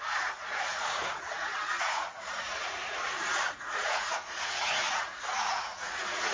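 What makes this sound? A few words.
trowel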